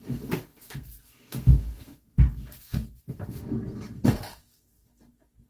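A run of dull thumps and knocks, several in quick succession, stopping about two-thirds of the way in.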